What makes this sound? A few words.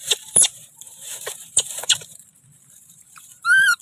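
baby monkey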